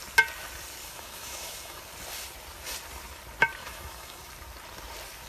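Wooden spoon stirring raw minced sheep fat in a metal pot over a wood fire, with a faint steady sizzle as the fat starts to render. The spoon knocks twice against the pot, each knock ringing briefly.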